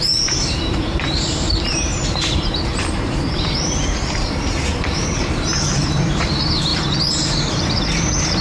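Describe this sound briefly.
Small birds chirping busily outdoors.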